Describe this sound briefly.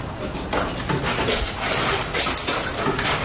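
Dogs eating dry food from bowls: rapid, irregular crunching, with kibble clicking and clinking against the bowl.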